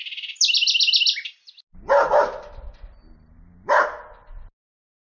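Birds chirping, with a quick trill of about eight notes near the start, then a dog barking: two quick barks about two seconds in and a single bark about three and a half seconds in.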